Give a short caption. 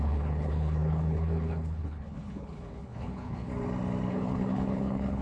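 Scania L110 'Jacaré' truck's six-cylinder diesel engine heard from inside the cab, pulling up through the gears.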